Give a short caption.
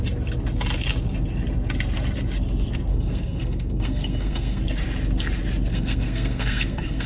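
A steady low hum inside a parked car, with faint eating sounds and the rustle of a paper taco wrapper being handled.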